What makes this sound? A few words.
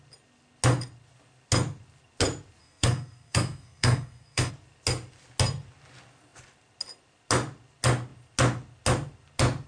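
axe on chainmail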